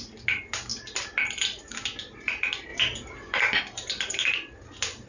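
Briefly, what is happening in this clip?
Cooking oil heating in a large nonstick pot on a gas stove, crackling with small irregular pops.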